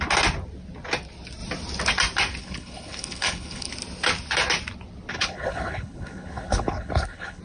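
Tomix N-gauge 225 series model train running on its track, giving faint, irregular sharp clicks, single and in quick clusters, as its wheels pass over the rail joints.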